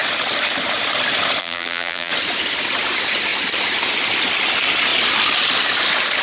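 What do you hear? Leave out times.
Steady splashing and rushing water from a densely stocked tank of desi magur (walking catfish) thrashing at the surface, with water pouring in from an inlet pipe.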